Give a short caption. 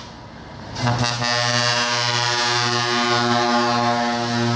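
Truck air horns sounding long, loud blasts one after another, with truck engine rumble underneath.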